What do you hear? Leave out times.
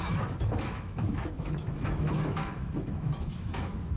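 A livestock truck's engine idling with a steady low hum, under irregular knocks and rattles from the lambs shifting in its slatted aluminium stock crate.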